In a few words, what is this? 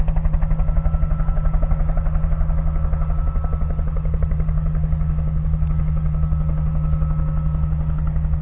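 engine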